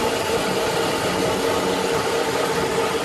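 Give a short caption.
Automatic band saw cutting machine for cotton rolls running steadily: a continuous mechanical hum with several held whining tones.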